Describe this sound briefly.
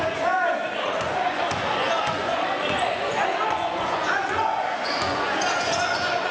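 A basketball bouncing on a gym's hardwood floor amid the crowd's chatter and shouts, echoing in the large hall.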